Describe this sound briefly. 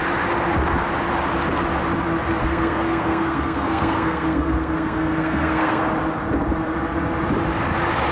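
Road traffic close by.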